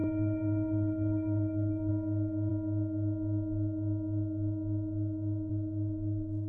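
A singing bowl struck once, ringing on as a long, steady, layered tone. Its low hum wobbles in a fast, even pulse, and it fades slowly toward the end.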